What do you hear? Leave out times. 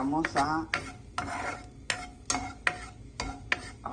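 A plastic spoon stirring and scraping minced garlic frying in oil in a nonstick frying pan: irregular clicks and scrapes of the spoon against the pan over a light sizzle.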